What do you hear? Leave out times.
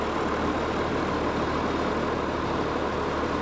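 Old bucket truck's engine idling steadily.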